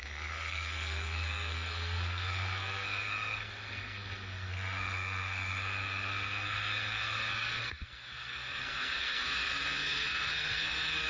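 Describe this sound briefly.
Go-kart engine heard from onboard, its pitch rising and falling again and again as the kart speeds up on the straights and slows into corners.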